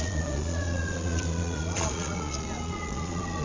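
A siren sliding slowly down in pitch over a steady low street-traffic rumble, with one sharp click about one and a half seconds in.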